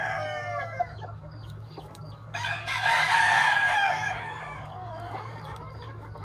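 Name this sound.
rooster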